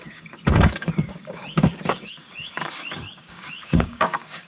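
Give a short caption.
Stiffening floor panels of an inflatable boat being worked loose and pulled out: scattered knocks and clatter.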